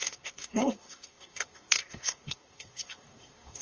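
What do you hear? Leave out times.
Scissors snipping through a folded wad of black paper to cut out a paper-lace design: faint, short, irregular snips.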